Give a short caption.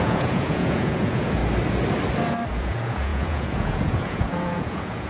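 Ocean waves breaking and seawater rushing over rocks, with wind on the microphone.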